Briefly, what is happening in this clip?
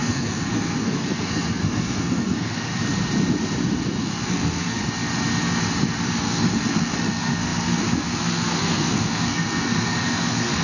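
Steady machinery drone with a constant low hum, from fish plant equipment running.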